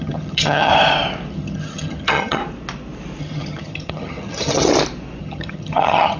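A man eating ramyeon from a spoon close to the microphone: slurping and chewing in about four short, separate bursts.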